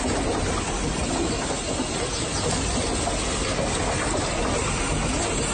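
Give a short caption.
Automatic power-cord plug crimping and insertion machine running: a steady mechanical clatter with a hiss of compressed air from its pneumatic cylinders.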